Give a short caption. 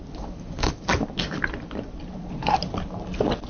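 Biting and chewing a thick slab of raw beef: wet mouth clicks and smacks as the meat is torn off and chewed.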